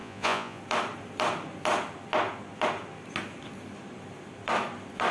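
Kitchen knife chopping peeled banana on a plastic cutting board: sharp knocks of the blade on the board, about two a second, each with a short ring. They pause for about a second, then two more follow near the end.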